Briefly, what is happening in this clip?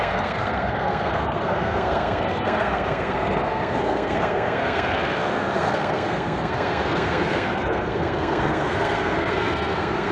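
Harrier jump jet's Rolls-Royce Pegasus engine running at hover power, its nozzles turned straight down, as a loud, steady jet noise with a faint steady whine.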